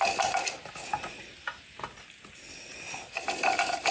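Chopped pecan pieces rattling and clinking against a small glass bowl as it is shaken and tapped over a baking pan, in two short bursts of light clicks: one at the start and one about three and a half seconds in.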